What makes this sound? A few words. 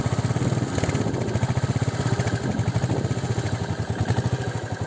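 motorcycle engine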